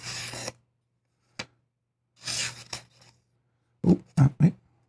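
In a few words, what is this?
knife cutting paper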